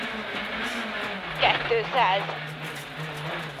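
Honda Civic Type-R R3 rally car's four-cylinder engine, heard from inside the cabin. It runs at steady revs, then its note steps down about a third of the way in and holds lower.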